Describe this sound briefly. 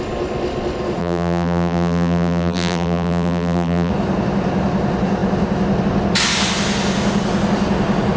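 BNSF diesel-electric locomotives running with a steady engine hum.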